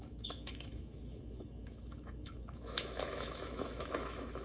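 Close-up eating sounds of boiled crawfish: small clicks and cracks of shells being peeled by hand, then, about two and a half seconds in, a longer, noisier stretch of sucking and chewing as a crawfish is held to the mouth.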